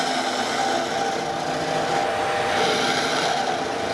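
Lathe turning gouge taking a continuous cut across the end face of a spinning wood cylinder: a steady shearing of wood shavings over the lathe's running hum, taking off the centre nub.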